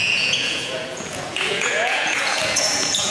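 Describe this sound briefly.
Indoor basketball game sound: the ball bouncing on a hardwood gym court, sneakers squeaking, and players' voices calling out.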